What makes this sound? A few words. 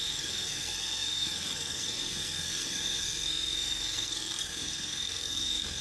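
drill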